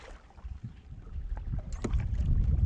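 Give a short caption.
Water and handling sounds at a kayak.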